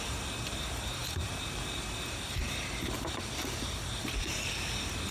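Handling noise: a few soft knocks and small clicks, then two sharp clicks near the end, over a faint low background hum.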